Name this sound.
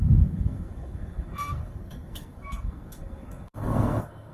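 car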